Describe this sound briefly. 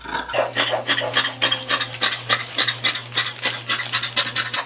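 Scissors cutting through fabric and paper pattern pieces.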